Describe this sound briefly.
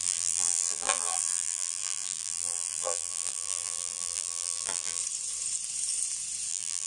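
Butter sizzling as it melts in a hot nonstick pot, with a spatula knocking and scraping against the pot a few times.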